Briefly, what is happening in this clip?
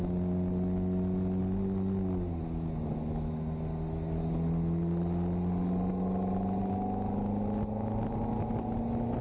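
Ferrari F430's V8 engine heard from inside the cabin under hard acceleration.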